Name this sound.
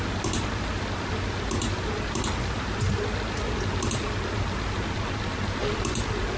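computer mouse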